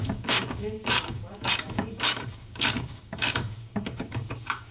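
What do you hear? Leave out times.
A screwdriver turning a screw in the plastic underside of a twin-tub washing machine, making sharp mechanical clicks.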